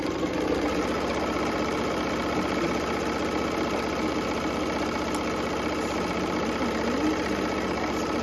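Electric sewing machine stitching continuously at a steady speed through two layers of apron fabric, its motor and needle running without a pause.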